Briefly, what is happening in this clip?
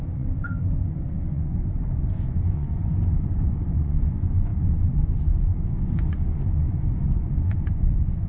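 Renault Rafale E-Tech Hybrid 200 driving over rough ground, heard from inside the cabin as a steady low rumble.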